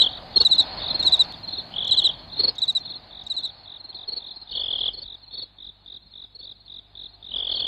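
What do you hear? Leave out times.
Night ambience: crickets chirping in a steady pulsing trill, with frog croaks scattered through it.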